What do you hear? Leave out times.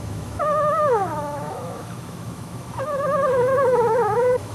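Newborn puppy whining: two high, wavering cries, the first sliding down in pitch.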